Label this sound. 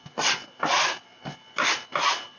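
dough kneading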